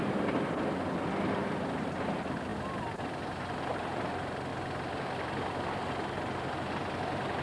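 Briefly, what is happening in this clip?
First-generation Mitsubishi Pajero engine heard from outside the vehicle.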